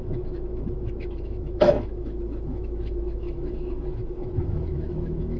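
Steady low rumble of a car cabin on the move, with a constant hum over it, and one short, sharp sound about one and a half seconds in.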